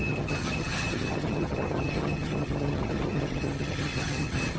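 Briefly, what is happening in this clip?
Liugong wheel loader's diesel engine running steady and loud under load as it lifts and tips its bucket into a dump truck.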